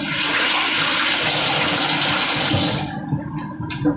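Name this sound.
water tap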